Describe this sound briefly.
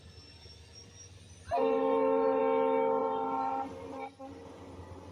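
A diesel passenger train rumbles steadily past.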